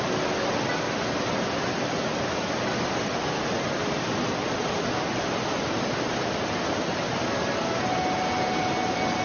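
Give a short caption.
Waterfall: water pouring and splashing in a steady, unbroken rush.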